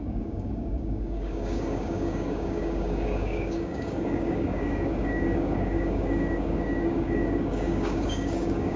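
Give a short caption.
Car driving slowly through the enclosed car-carrying wagons of the Eurotunnel Shuttle: a low engine and tyre rumble.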